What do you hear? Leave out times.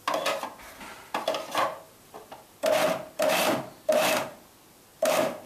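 Food processor pulsed in about seven short bursts, its motor whirring and blade chopping a coarse herb and egg sauce. The first two pulses are spaced out; the rest come closer together and louder.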